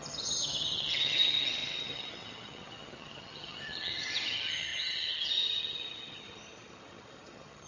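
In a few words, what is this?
chirping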